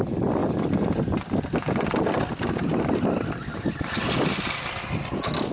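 HPI Blitz radio-controlled short-course truck with a Mamba 7700 brushless motor system running fast across a grass field, with a steady low rumble throughout. A brief thin whine comes about two and a half seconds in, and a loud rushing hiss follows in the second half.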